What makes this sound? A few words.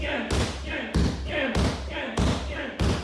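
pad strikes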